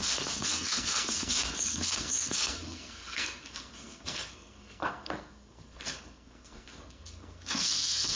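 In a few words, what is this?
balloon pump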